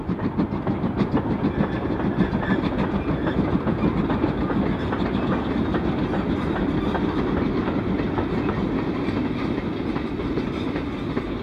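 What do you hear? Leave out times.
GWR pannier tank steam locomotive working a goods train.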